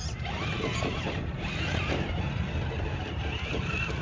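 A 1/10-scale RC rock crawler's electric motor and geared drivetrain whine as it crawls up rocks. The pitch rises and falls with the throttle.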